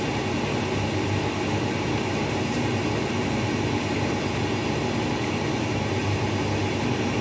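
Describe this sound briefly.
Daewoo DWD-FT1013 front-loading washing machine on a high spin at about 600 rpm in test mode, with an unbalanced load: a steady, unchanging whir of the spinning drum and motor.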